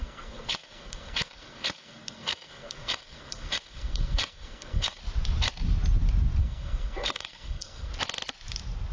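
VFC HK416 CQB airsoft electric rifle with an upgraded APS Silverback gearbox, GMP M120 high-speed motor and 11.1 V LiPo, firing a string of single semi-automatic shots. Each shot is a short, sharp snap, coming about one or two a second, with a couple of quick pairs near the end.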